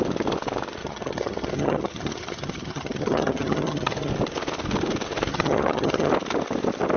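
Wind buffeting an outdoor microphone: a steady low rumble that swells and eases.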